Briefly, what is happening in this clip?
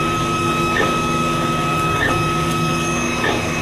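Monoprice Select Mini 3D printer running a print.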